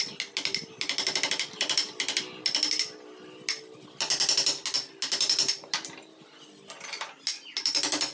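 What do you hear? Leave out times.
Wood-carving chisel cutting into a wooden carving.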